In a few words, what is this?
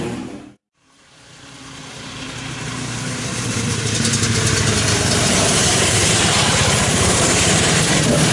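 motorcycle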